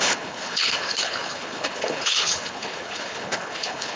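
Person drinking from a glass with ice: a few faint sips and gulps, the loudest a little past two seconds in, with small clicks between them.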